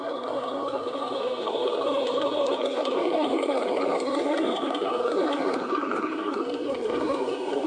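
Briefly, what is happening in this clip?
Sound-fitted O gauge model of a Class 33 diesel locomotive.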